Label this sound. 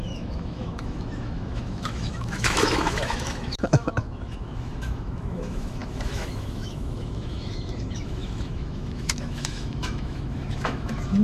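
splash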